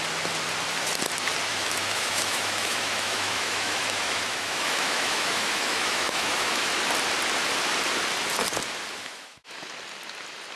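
Steady rain falling through forest foliage, with scattered sharper drop hits. About nine and a half seconds in it cuts off abruptly and quieter rain dripping onto a puddle follows.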